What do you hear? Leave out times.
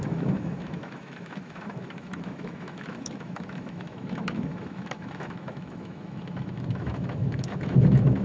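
Thunder rumbling over steady rain.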